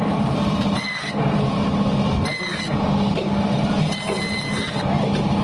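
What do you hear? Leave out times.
Bone-cutting band saw running steadily as pieces of fish are pushed through its blade by hand. A short high tone rings out several times over the steady hum.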